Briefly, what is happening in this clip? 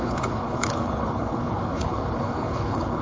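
A cat crunching dry kibble, a scatter of short, sharp crunches at irregular intervals, over a steady low hum.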